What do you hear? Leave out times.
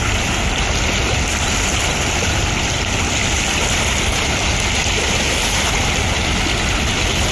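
Steady low rumble of boat engines under way, mixed with rushing water and wind on the microphone. The sound is even throughout, with no distinct engine tone or horn.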